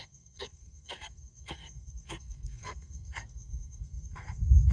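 Coucal nestling begging with short, raspy calls, about two a second, over the steady high trill of an insect. A low rumble comes in near the end.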